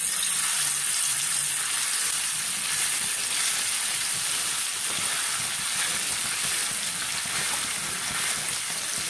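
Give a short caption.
Marinated soodai fish (small sardines) frying in hot oil on a flat dosa tawa: a steady sizzle that starts suddenly as the first fish go into the oil.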